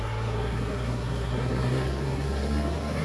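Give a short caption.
Turbocharged BMW M42 four-cylinder in an E30 at full throttle on a chassis dyno, its revs climbing steadily in one smooth pull with no flat spot. The tuner takes this as the ignition-related flatline cured by fitting original Bosch M42 TU coils.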